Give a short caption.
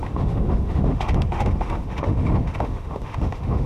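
Hoofbeats of a brown-and-white pinto horse on a dirt forest trail, an unbroken run of clip-clops heard close up from the saddle.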